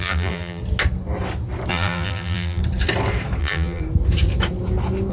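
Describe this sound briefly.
A long screwdriver prying at the rubber bump stop on a Jeep Grand Cherokee WJ's front suspension, working it out of its frame bracket: scattered scrapes and sharp metal clicks.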